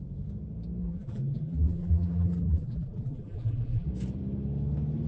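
Cabin sound of an Audi allroad's swapped-in 2.0 TDI four-cylinder diesel engine pulling the car along: a low drone that rises and falls in pitch, louder from about one and a half seconds in. Quite a bit of vibration comes through the body, which the owner puts down to a single-mass flywheel.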